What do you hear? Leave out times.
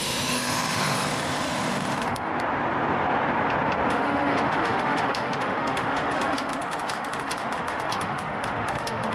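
A vehicle going by on the street.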